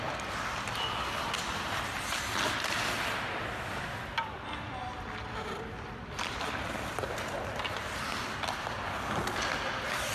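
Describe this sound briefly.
Ice hockey skate blades scraping and carving across rink ice in long hissing strokes, with scattered sharp knocks of pucks and sticks.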